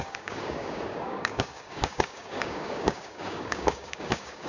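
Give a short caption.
Fireworks display.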